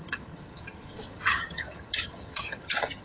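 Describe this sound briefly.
Paper banknotes being handled, giving scattered short crinkles and ticks at irregular intervals.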